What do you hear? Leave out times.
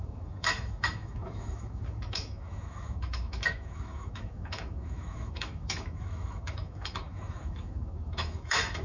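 Irregular sharp clicks and ticks as a 7/16 fine-thread tap is turned by hand through a bench tapping guide into a cast hub, cutting dry.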